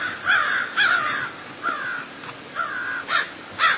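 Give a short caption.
Crow cawing: about a dozen short, harsh caws in quick, irregular runs.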